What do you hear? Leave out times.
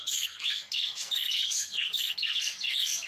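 Budgerigar warbling and chattering.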